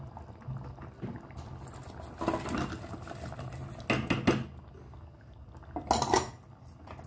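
Steel bowl and metal ladle clattering against a steel cooking pot as lumps of jaggery are tipped and scraped into a thick curry, in three short bouts of clinks and scrapes about one and a half seconds apart, over a low steady hum.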